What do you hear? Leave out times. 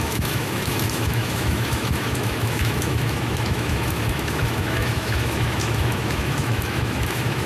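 Bacon strips sizzling on a hot flat-top griddle: a steady crackle with scattered sharp pops, over a low steady hum.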